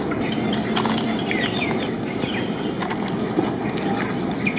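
Outdoor ambience: a steady low hiss with a few short, high chirps around the middle and a sharp click about three and a half seconds in.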